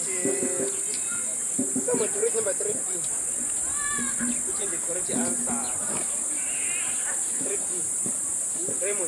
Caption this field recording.
…we are on the grounds of Siachilaba Primary School in the Binga district of the Zambezi Valley… listening to a geography class under a tree…